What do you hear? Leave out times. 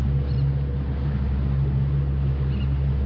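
90 hp Yamaha four-stroke outboard running steadily under way, a constant low drone, with water rushing along the hull of the small boat.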